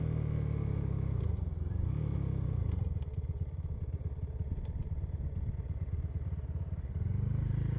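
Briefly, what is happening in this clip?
Honda C90's small single-cylinder four-stroke engine running at a steady cruise, with a few short loud clatters along the way.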